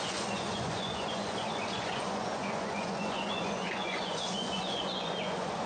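Outdoor background of a steady hiss, with small birds chirping repeatedly in short high calls through most of it.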